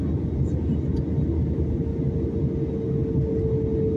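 Cabin noise inside an Airbus A320-family jet airliner in descent: a steady low rumble from the engines and airflow, with a constant hum on top that grows a little louder near the end.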